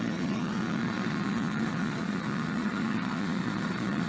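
Engine of a ride-on Bomag tandem asphalt roller running with a steady, even hum.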